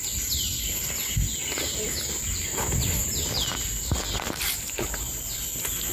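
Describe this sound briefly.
Tropical forest ambience: a steady high-pitched insect drone with many short, falling chirps repeating throughout. A few sharp knocks stand out.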